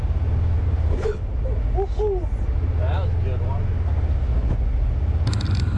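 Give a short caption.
A 2022 Polaris Ranger XP 1000 Northstar UTV's twin-cylinder engine runs with a steady drone, heard from inside its enclosed cab. Tall weeds scrape and swish against the body in several loud passes.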